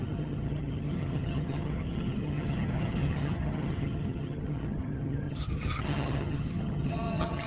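Airflow from a tandem paraglider's flight rushing over the camera's microphone, a loud, low, uneven rumble that swells and eases as the wing descends low over the snow toward landing. A short voice call near the end.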